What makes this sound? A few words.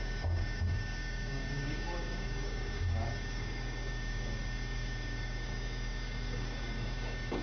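electrical hum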